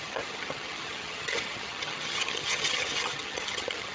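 A whole raw egg being mashed, shell and all, into dry coffee grounds in a coffee can. Two sharp clicks are followed by a quick run of light ticks and crunches as the mixture is beaten.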